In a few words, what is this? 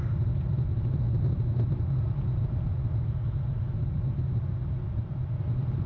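wind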